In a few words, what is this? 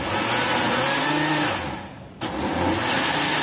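blender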